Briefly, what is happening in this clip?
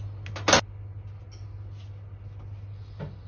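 Light clicks and taps of a metal fork pricking pastry dough and dipping into a ceramic bowl of cooked apple.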